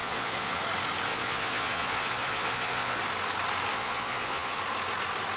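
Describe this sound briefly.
School bus engine running close by: a steady, noisy rumble.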